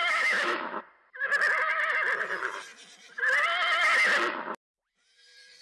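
A horse whinnying three times in a row, each neigh loud with a quavering, wavering pitch and lasting just over a second. The last one cuts off suddenly.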